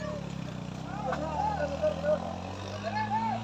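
A vehicle engine running, its pitch slowly rising through the second half, with voices calling out over it.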